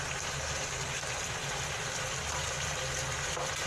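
Chicken pieces sizzling in a pan as a lump of butter melts into the cooking juices, with a few sharp crackles and pops, mostly near the end, over a steady low hum.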